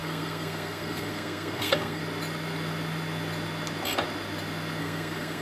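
Jones and Shipman 540 surface grinder running: its wheel grinds a thin milling-machine vise jaw under flood coolant, a steady hum with a hiss, broken by a short sharp knock about every two seconds.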